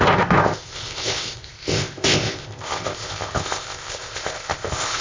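Plastic packing material crinkling and rustling as it is pulled out of a cardboard box, in irregular handling bursts, the loudest about half a second in.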